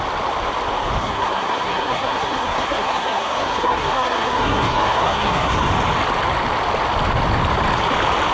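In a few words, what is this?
river rapids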